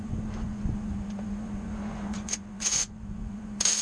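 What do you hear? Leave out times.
Arc welding on steel unistrut channel.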